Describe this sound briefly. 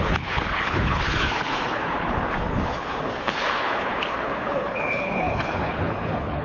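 Ice hockey play heard close up from a helmet-mounted camera: skate blades scraping and carving the ice in strides, with sharp clicks of sticks and puck, occasional thuds and players' indistinct shouts.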